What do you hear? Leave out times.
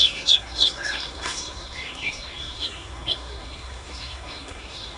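Duckling peeping: short, high, falling peeps, some scattered and some in quick runs.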